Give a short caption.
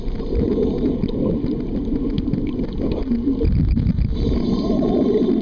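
Muffled underwater sound picked up by a submerged camera.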